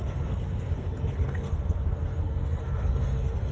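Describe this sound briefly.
Small waves washing against a rocky shore over a steady low rumble.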